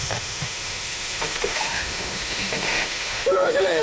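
Steady sizzling of pork spare ribs cooking on the heat. A short wavering voice-like sound comes in near the end.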